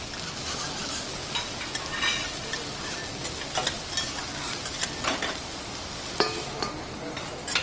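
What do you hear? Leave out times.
Food sizzling steadily on a teppanyaki iron griddle.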